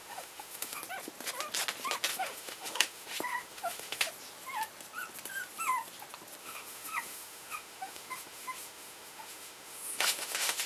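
Four-week-old chihuahua-pug cross puppies squeaking and yipping in play, many short high squeaks with quick pitch bends and scattered light clicks. Near the end comes a louder, noisier scuffle with a cry that falls in pitch.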